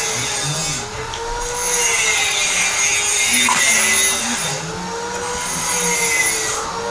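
Power tool from nearby house building work, running with a wavering whine and a hiss that drops out briefly every few seconds, with one sharp click midway.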